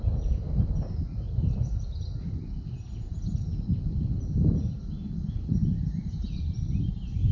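Wind gusting on the microphone as a low, uneven rumble, strongest near the end, with birds chirping over and over in the background.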